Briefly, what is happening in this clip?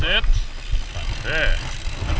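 YT Capra 27.5 mountain bike running down a dirt trail: a constant low rumble of tyres and wind on the helmet-camera mic, with the frame and drivetrain knocking and rattling over bumps.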